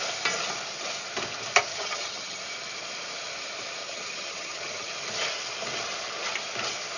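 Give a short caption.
Tomato sauce sizzling in an aluminium pot while a metal spoon stirs it, knocking against the pot with a few sharp clinks.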